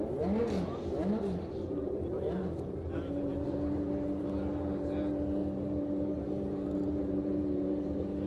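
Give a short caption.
Several race car engines idling on the starting grid, their idle notes shifting now and then.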